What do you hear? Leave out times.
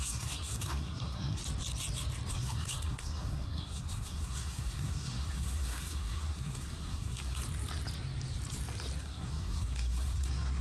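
Kitchen knife cutting up a raw chicken on a wooden board: scattered short clicks and taps of the blade and the handling of the meat, over a steady low outdoor rumble.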